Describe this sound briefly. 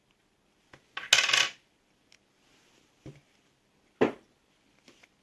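Scattered small clicks, scrapes and light metallic clinks as fingers twist off a watch's battery cover and lift out its coin-cell battery.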